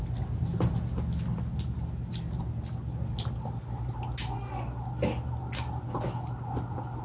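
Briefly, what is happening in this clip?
Chewing and many irregular mouth clicks of people eating ripe mango slices dipped in shrimp paste, over a steady low hum.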